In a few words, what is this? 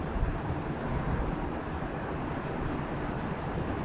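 wind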